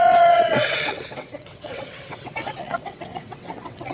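An Australorp rooster crowing, the end of a long call that drops in pitch and stops just under a second in, followed by soft scattered clucking from the flock of Australorp chickens.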